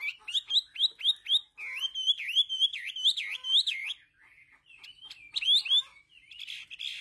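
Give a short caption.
A wild-caught Chinese hwamei singing loudly: fast, varied runs of whistled and warbled notes in long bursts, broken by a few short pauses, and ending on a repeated whistled phrase.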